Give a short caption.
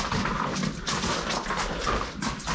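Stallions' hooves clip-clopping on a hard floor: many irregular knocks as the horses walk and shift about.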